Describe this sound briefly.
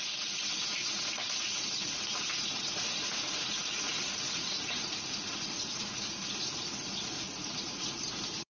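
Whole spices crackling and popping in hot mustard oil.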